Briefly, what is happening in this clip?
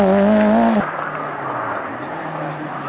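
Rally cars driven hard one after another through a tight bend: engines revving high, falling away on the brakes and climbing again on the throttle, with tyres squealing. Each pass starts and stops abruptly, several times over.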